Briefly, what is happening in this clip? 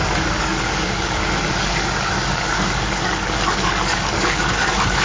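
Onion-tomato masala sizzling steadily as it fries in oil in a kadhai.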